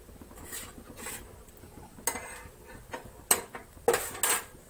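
Mustard seeds and cumin spluttering in hot oil in a small tempering (tadka) pan: a scattered handful of sharp pops and crackles, some with a short hiss.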